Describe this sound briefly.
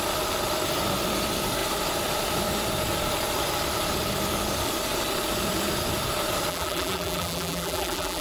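SIEG X3 CNC mill running an end mill through aluminium plate: a steady machining whine with several held tones over a constant cutting noise.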